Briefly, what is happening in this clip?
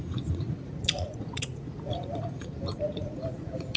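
Close, wet mouth sounds of a hard swirl lollipop being licked and sucked: many short clicks and smacks.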